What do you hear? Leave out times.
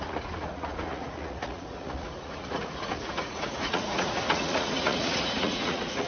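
Cogwheel steam train passing close by: the carriage wheels click and knock over the track.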